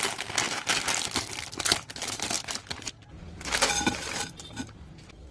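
Plastic Buldak ramen packet crinkling loudly as it is handled, then crinkling again in a shorter burst about four seconds in as the dried noodle block slides out of it into a pan.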